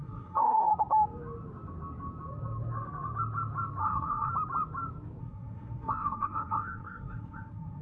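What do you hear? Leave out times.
Zebra dove (perkutut) singing.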